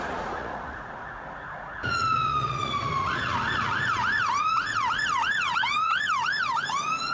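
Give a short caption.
UK fire engine sirens. A slow wail rises and falls.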